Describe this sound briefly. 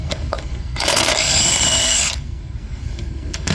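Cordless power tool spinning a 13mm socket in several short bursts, its motor whine rising in pitch each time it speeds up, with clicks of the socket on the bolts between runs. It is undoing the bolts of the front plate on an M273 hydraulic suspension pump pulley.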